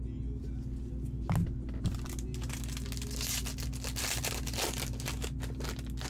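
A sharp knock about one and a half seconds in, then a foil trading-card pack being torn open and its wrapper crinkled for about three seconds, with a few louder crackles.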